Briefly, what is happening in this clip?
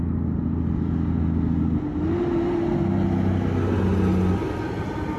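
Freightliner Argosy truck's diesel engine and tyres as it goes past at speed.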